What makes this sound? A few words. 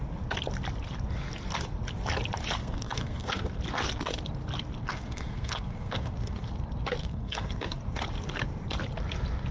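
footsteps in mud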